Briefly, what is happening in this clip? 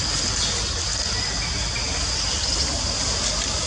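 Steady high-pitched insect drone over a low background rumble.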